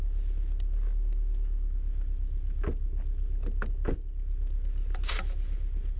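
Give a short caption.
2016 Subaru WRX STI's turbocharged 2.5-litre flat-four idling with a steady low rumble.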